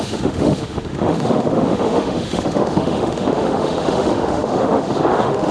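Steady engine drone of the passenger river launch MV Mitali-5 passing close by, mixed with a noisy rush.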